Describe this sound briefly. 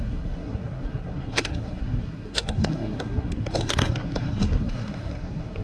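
Wind rumbling on the microphone.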